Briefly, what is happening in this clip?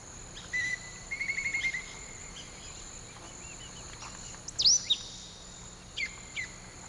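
Birds chirping and calling over a steady high drone of insects such as crickets.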